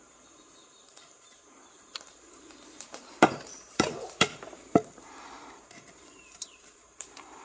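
A green bamboo pole knocked down on concrete four times in quick succession about halfway through, the first knock the loudest, packing down the spiced fish stuffed inside it. Faint insects chirr steadily in the background.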